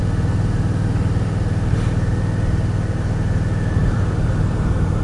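Cruiser motorcycle engine running at a steady speed while riding, a low even drone that holds one pitch, with road and wind noise.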